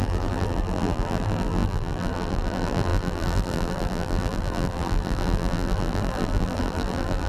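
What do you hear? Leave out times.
Honda XRE300's single-cylinder four-stroke engine running steadily under way on a dirt road, heard from on board the bike.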